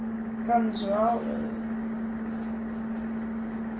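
A steady, single-pitched low hum, with a brief spoken word about a second in.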